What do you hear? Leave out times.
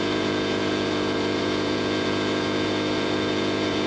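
Predator Ghost 212cc single-cylinder four-stroke engine on a mini bike, fitted with an unrestricted ignition coil and a torque converter, running under load as the bike rides along. Its pitch holds steady throughout, with no revving up or down.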